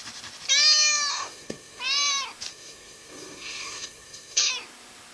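Domestic cat meowing four times: two clear, rising-then-falling meows about a second and one and a half seconds in, then two shorter, fainter ones near the end.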